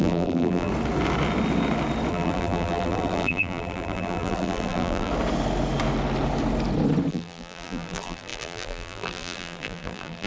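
Sea Doo GTX 170 jet ski engine running steadily at low speed, then stopping suddenly about three-quarters of the way through. Faint small knocks and water sounds follow.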